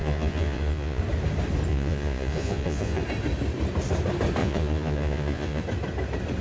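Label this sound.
freight train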